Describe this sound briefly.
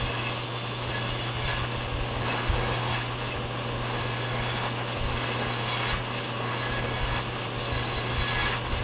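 Hammer blows on a wood chisel chopping a mortise into a fir table leg: a few hard strikes and many lighter taps, spaced apart.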